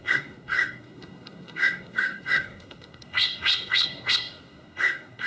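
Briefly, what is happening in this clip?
Greater green leafbird (cucak ijo) singing its ngekek.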